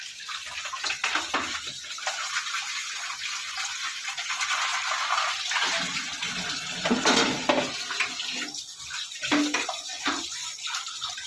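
Water running from a wall tap and splashing into a plastic basin as dishes are rinsed under it. The stream is louder for a while around the middle.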